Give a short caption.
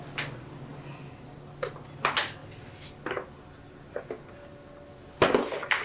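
Sheets of paper rustling and crinkling in short, scattered crackles as a delivery slip is handled and signed.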